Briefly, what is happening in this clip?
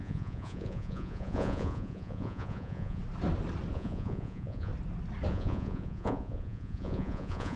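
Yellowfin tuna being gaffed alongside a boat: several sharp knocks and splashes over a steady low rumble from the boat.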